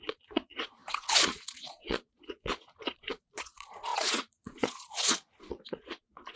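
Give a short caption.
Close-miked chewing of a deep-fried bread sandwich (Lunch Pack): the crisp fried crust crunches between the teeth amid steady wet mouth clicks, with several louder crunches scattered through.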